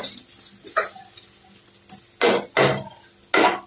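Wooden spoon stirring and scraping chopped onions and tomato in a nonstick frying pan, in about five separate short strokes. The onion masala is being sautéed until the oil separates.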